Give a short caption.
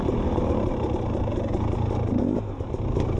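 Enduro dirt bike engine being ridden hard through tight forest singletrack, the revs rising and falling constantly with the throttle.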